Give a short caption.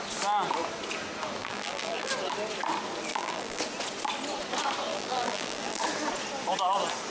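A one-wall handball rally: the small rubber ball slapping off bare hands.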